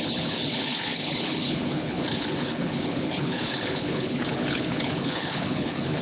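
Thermal paper cutting machine running with a steady mechanical hum and hiss. A few light clicks come about three and a half to four and a half seconds in.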